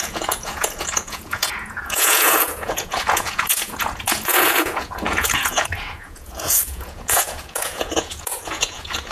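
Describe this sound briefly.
Close-miked eating: crunchy bites into fried food and wet chewing.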